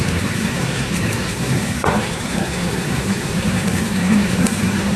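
A steady low mechanical hum, like an engine running, with one sharp knock about two seconds in.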